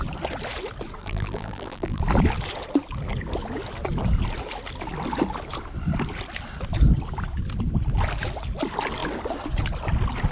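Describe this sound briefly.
Kayak paddle strokes on calm water: soft splashes and dripping from the blades.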